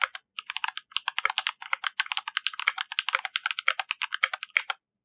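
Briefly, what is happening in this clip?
Fast typing on a 65% Canoe Gen 2 custom mechanical keyboard fitted with EVA Frankenswitches and GMK First Love keycaps. Dense runs of keystrokes come in spurts, with a few short pauses.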